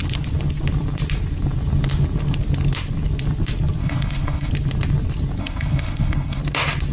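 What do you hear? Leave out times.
Campfire crackling steadily, many small snaps over a low rumble, with three loud sharp pops.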